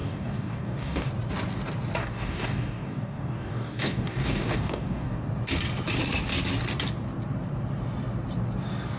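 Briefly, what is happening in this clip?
Plastic model-kit parts on their sprues clicking and clattering against each other and the cutting mat as they are handled.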